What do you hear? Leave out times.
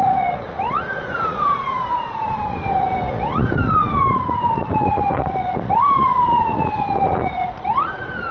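An emergency vehicle's siren sounds over and over.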